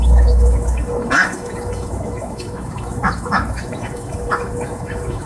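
Domestic ducks quacking: one short, loud quack about a second in, then a few softer quacks, over light dripping and splashing from ducklings dabbling in a shallow water tray.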